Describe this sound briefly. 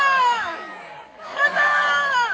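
A crowd of many voices gives three cheers, shouting together.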